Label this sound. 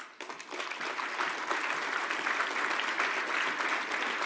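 applause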